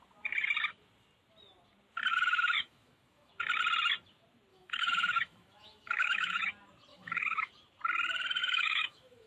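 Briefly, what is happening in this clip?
Civet calls played back as a hunting lure.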